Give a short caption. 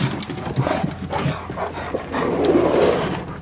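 Several dogs whining and yipping excitedly as they rush out through a door.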